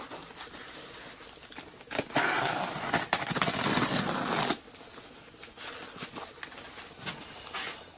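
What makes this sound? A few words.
box cutter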